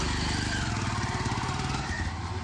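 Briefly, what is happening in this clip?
Village street ambience.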